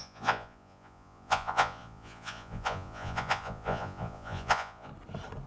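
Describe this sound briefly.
Metal parts and a hand tool clicking and clinking as the clamp over a hoverboard wheel motor's axle is fitted and its screws are tightened. Sharp, irregular clicks run throughout.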